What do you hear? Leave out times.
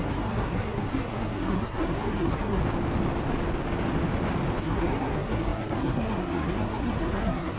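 Yamaha YZF-R6 sportbike's 600cc inline-four running at a steady cruise, holding one even engine note. Heavy wind rushes over the camera microphone.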